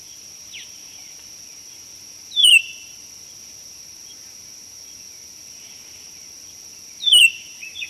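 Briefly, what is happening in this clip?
A bird calling close by.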